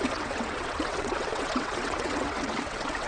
Soundscapes > Nature
A recording of water in a stream passing through a flume.
Re, flume, water, ambience, field, flowing, recording